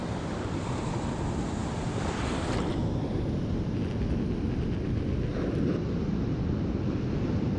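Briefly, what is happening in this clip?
Ocean surf breaking on rocks in a steady rush, swelling a few times as waves come in, with wind buffeting the microphone.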